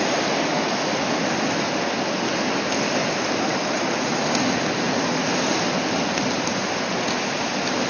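Roller-skate wheels rolling across a hard sports-hall floor: a steady rushing rumble, with a few faint clicks in the second half.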